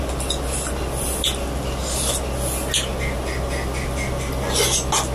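Close-miked eating sounds: soft wet rubbing and smacking as a sauced piece of chicken hamonado is dipped and bitten into, with scattered small crackles. A loud low thump comes just before the end.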